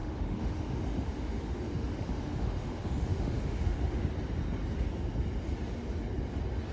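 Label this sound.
freight train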